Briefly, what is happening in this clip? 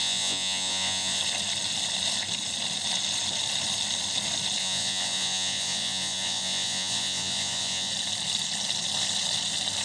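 Oil sizzling steadily in a frying pan as breadcrumb-coated potato-and-egg cutlets shallow-fry.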